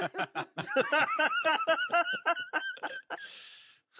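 Hearty human laughter, a rapid run of ha-ha pulses, trailing off into a breathy gasp near the end.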